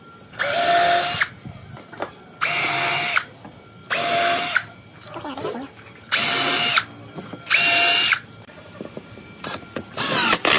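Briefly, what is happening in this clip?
Cordless drill-driver driving screws into a wooden table frame.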